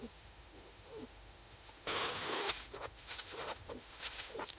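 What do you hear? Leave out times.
Skunk calling: faint short chirps.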